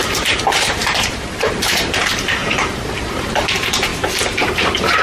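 Crunchy biscuit being bitten and chewed: irregular crisp clicks and crunches.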